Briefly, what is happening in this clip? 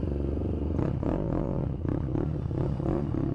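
Honda CG 160 Start motorcycle with a 410cc single-cylinder engine running at low revs.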